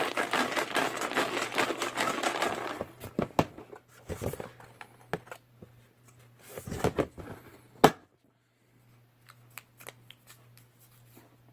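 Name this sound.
paper slips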